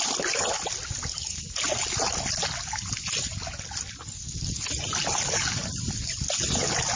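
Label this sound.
canoe paddle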